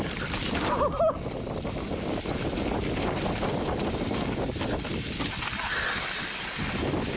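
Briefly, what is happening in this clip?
Wind buffeting the microphone of a mountain biker riding downhill, with steady rattling and knocking from the bike over rough trail.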